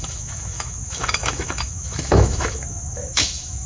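A chalk line snapped against the shed wall's sheathing: a dull thud a little over two seconds in and a short sharp crack about a second later, over steady insect chirping.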